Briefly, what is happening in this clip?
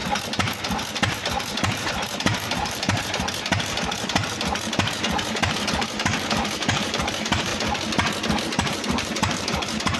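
Small vintage hit-and-miss stationary engine running unloaded.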